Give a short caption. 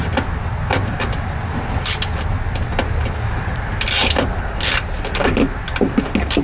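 Hands working a plastic engine cover loose from a push mower.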